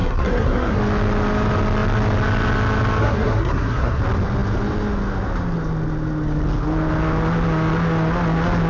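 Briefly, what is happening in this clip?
Spec Miata's 1.8-litre four-cylinder engine under racing load, climbing in pitch through the revs and dropping back at each gear change.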